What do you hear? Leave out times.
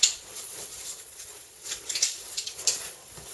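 Caving gear being handled at a rope anchor: metal carabiners clinking and clicking irregularly, with scraping and rustling of rope, harness and suit against rock.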